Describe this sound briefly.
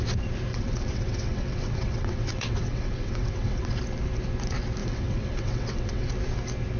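Glossy trading cards being flipped through by hand: soft sliding and flicking of card stock.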